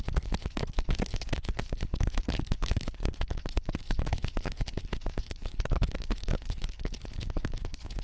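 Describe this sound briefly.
Harsh noise wall: a loud, unchanging wall of dense distorted static with a fine crackling texture and a heavy low rumble.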